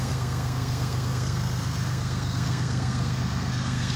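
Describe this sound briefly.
Freight train of hopper cars rolling past, wheels clattering over the rails.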